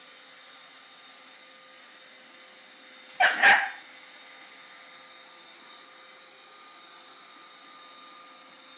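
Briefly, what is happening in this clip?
Scottish Terrier puppy barking at a running iRobot Roomba 560 robot vacuum.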